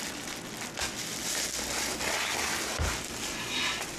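Plastic bubble wrap crinkling and rustling as it is pulled off a vinyl LP in a cardboard mailer, with a few sharp clicks and one low thump a little after two and a half seconds in.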